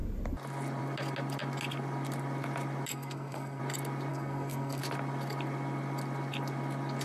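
Wooden chopsticks clicking and tapping as sauced boneless fried chicken pieces are set down one by one on a wooden serving board. The clicks are faint, sharp and irregular, over a steady low hum.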